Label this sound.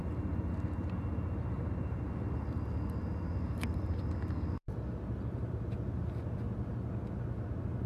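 boat engine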